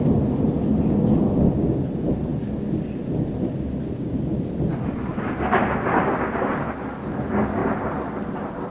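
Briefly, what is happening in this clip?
Thunder rumbling and rolling loudly over a steady hiss of heavy rain.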